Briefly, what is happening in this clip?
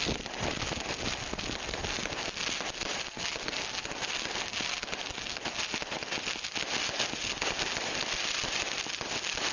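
Fireworks going off in a dense, rapid barrage: a crowded run of crackling pops and bangs throughout.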